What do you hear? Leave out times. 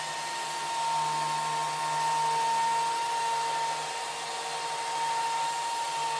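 Electric chainsaw unit of a Logosol chainsaw mill ripping lengthwise through a log: a steady motor whine over the noise of the chain cutting, the pitch sagging slightly now and then under load.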